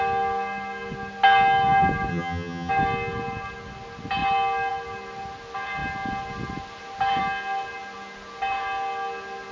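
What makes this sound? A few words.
church bell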